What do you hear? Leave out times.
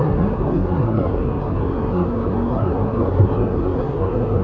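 Kymco Downtown 350i scooter's single-cylinder engine through its stock exhaust, heard onboard while riding.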